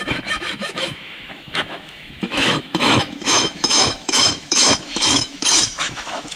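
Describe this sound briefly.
A hoof knife pares and scrapes the sole of a horse's overgrown, laminitic hoof in short, irregular strokes. Later come two runs of quick, even back-and-forth strokes of a steel hoof rasp filing the hoof.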